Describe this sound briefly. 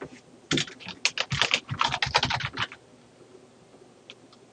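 A mouse click.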